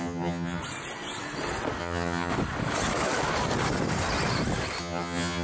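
Radio-controlled off-road racing trucks running on a dirt track: a fluctuating motor and tyre noise that rises and falls as the trucks pass.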